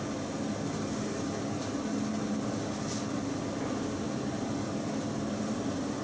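Kitchen extractor hood fan running steadily on its second speed setting, with a steady low hum.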